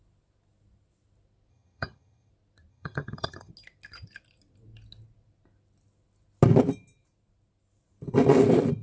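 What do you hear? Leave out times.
Green glass soju bottle and its screw cap being handled: a scattering of sharp clicks, knocks and glass clinks.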